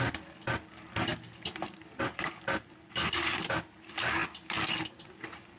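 A hand squishing and kneading raw chicken pieces in a wet coating of egg, cornflour and spice paste in a steel bowl: irregular squelches and soft knocks against the metal. A few louder, longer squelches come between about two and a half and four and a half seconds in.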